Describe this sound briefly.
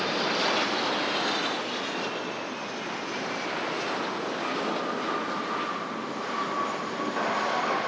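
Airbus A330-323 airliner landing: steady jet noise from its Pratt & Whitney PW4000-series turbofans as it touches down and rolls out on the runway.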